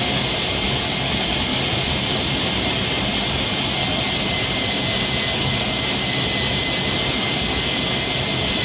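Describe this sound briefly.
A power drill runs steadily with a high whine as it bores a pilot hole into a seized, broken cam plate bolt to take a screw extractor.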